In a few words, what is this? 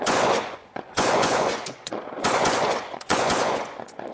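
pistol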